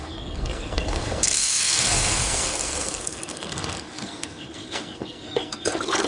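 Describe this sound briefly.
Water running from a tap and splashing into a sink, coming in several loud gushes after a quiet start, with knocks and clatter between them.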